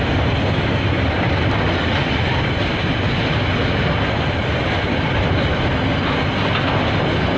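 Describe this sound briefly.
KiwiRail diesel-hauled freight train approaching and passing.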